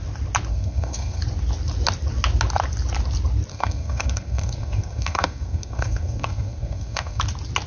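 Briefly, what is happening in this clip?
Vervet monkeys picking up and crunching scattered bird seed close by: an irregular run of small sharp clicks and crunches over a faint low rumble.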